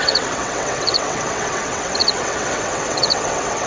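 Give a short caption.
Field insects chirping in the dry prairie grass.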